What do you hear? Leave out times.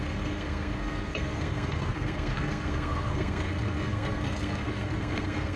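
Steady low mechanical hum of a running motor.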